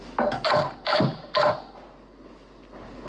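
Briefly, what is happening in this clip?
Large knife chopping and slicing on a wooden chopping block: a string of separate chops and crunches through a baseball.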